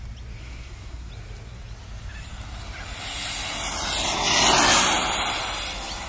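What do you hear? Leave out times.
Electric RC buggy with a brushless motor launching hard, its running sound fading as it speeds off into the distance.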